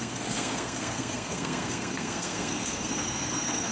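Steady machinery hum with a thin high whine, broken by a few short ticks about half a second, two and a half and three seconds in.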